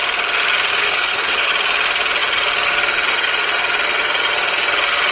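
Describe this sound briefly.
Milling machine spindle running steadily at about 1100 RPM with a 3/8-inch four-flute end mill, not yet cutting; an even motor and drive hum with a high whine.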